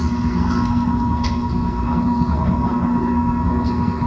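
Steady electrical hum over a low rumble: the room tone of a large indoor riding arena, with a few faint soft ticks.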